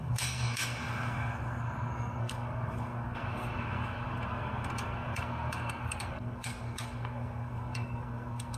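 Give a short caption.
Torque wrench clicking as the DT466 cylinder head bolts are tightened to spec.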